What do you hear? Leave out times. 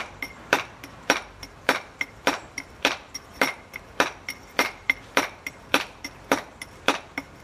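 Stonemason's round-headed mallet striking a steel chisel into a sandstone coping stone, dressing its face.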